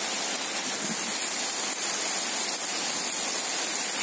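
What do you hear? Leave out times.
Heavy rain pouring onto wet concrete and puddles: a steady, dense hiss of rain on the surface.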